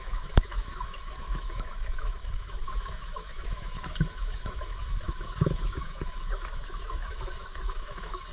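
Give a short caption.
Underwater sound through a camera's waterproof housing: a muffled, steady rush of river water with a low rumble, broken by many scattered small clicks and crackles.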